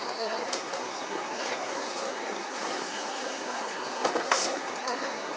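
Steady cabin noise inside a transit bus, the engine and road noise of the ride, with a few short knocks about four seconds in.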